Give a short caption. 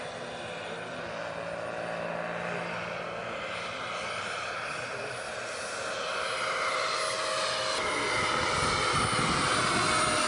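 Scale model tandem-rotor helicopter, a CH-46 Sea Knight replica, running its motors with a steady whine and the whoosh of its rotor blades.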